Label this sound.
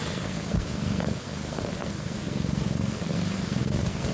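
cat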